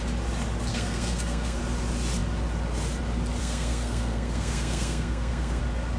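Soft swishes of a tissue being wiped over the brow and forehead, a handful of short brushing sounds over a steady low hum.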